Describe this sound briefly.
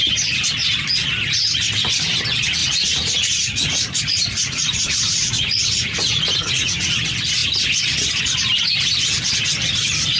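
Many small birds chirping continuously, a dense steady chorus.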